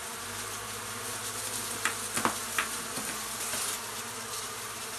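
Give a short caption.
Honey bee colony buzzing steadily, an exposed hive in an opened wall, with a few short knocks and clicks from work on the wall.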